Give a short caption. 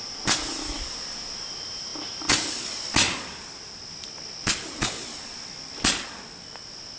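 Fireworks launching shots one after another.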